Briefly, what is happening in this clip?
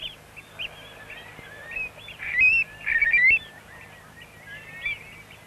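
A flock of wading birds, curlews among them, calling.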